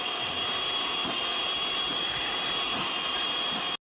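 Electric hand mixer running steadily with a high whine, its beaters working through cream and condensed milk that is still stiff from an overnight freeze, with a few faint knocks along the way. The sound cuts off abruptly near the end.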